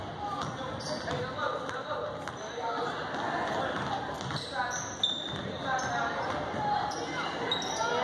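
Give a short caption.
Basketball bouncing on a hardwood gym floor during play, under the shouts of players and spectators.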